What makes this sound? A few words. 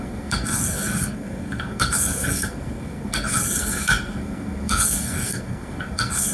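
knife sharpening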